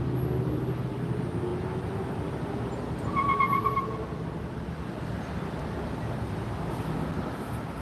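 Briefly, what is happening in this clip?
Motor vehicles passing on a road, their engine noise sliding in pitch as they go by, over a steady low hum.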